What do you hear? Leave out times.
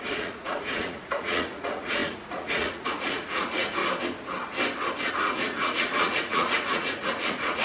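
Hand file rasping across the steel body of a shoulder plane in a steady rhythm of back-and-forth strokes, shaping the plane's mouth to its line.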